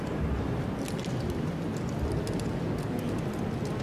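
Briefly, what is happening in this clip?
Room ambience of a large, reverberant church with a seated congregation: a low background of faint voices and movement.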